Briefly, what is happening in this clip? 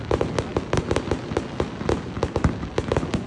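Fireworks display.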